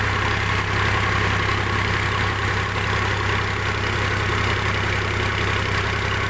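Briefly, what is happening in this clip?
Tractor's diesel engine running steadily with a deep, even hum, heard from the driver's seat as it moves through the field.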